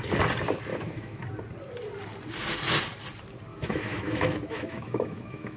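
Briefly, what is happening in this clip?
Clear plastic bag crinkling and rustling as boiled, chopped green cowpea pods are dropped into it from a perforated metal skimmer.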